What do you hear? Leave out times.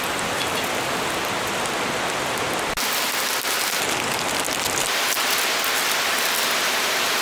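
Steady rushing of running water, like a nearby stream, whose tone shifts abruptly several times. A few sharp crackles from the wood campfire sound over it.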